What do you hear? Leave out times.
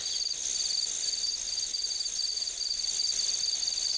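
Autumn chorus of crickets.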